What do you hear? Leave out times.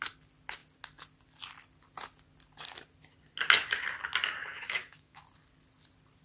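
Slime being squished and kneaded by hand: clusters of sticky crackling and popping clicks.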